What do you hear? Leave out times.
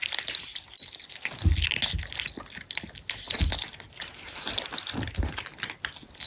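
Kittens eating dry kibble: irregular crunching and chewing throughout.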